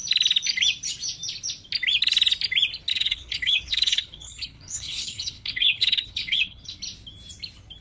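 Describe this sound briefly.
Female prenjak calling in rapid runs of sharp, high chirps.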